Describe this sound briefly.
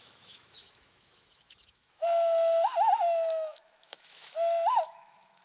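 Hand whistling through cupped hands.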